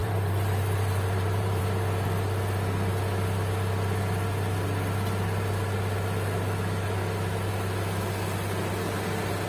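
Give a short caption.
Komatsu D31P crawler bulldozer's diesel engine running steadily as it pushes soil.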